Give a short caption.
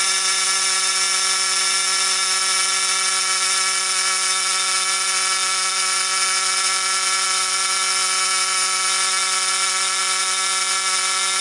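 Vaclife VL738 portable tire inflator running steadily as it pumps up a car tire, a constant even buzzing drone.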